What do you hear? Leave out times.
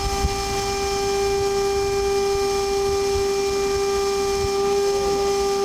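Canister vacuum cleaner running steadily, a high motor whine over rushing air, as its hose nozzle is worked through a spaniel's coat.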